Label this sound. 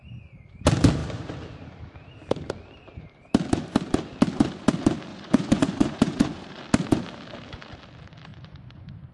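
fireworks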